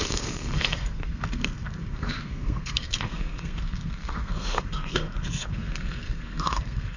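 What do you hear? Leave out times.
Someone eating close by: irregular crunchy bites and chewing.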